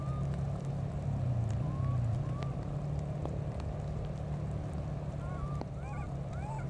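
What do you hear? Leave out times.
Newborn baby monkeys crying in short, arched, high-pitched calls that come in clusters.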